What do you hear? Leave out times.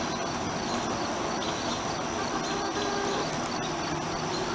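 Steady drone of a greenhouse exhaust fan, with faint clucks from hens now and then.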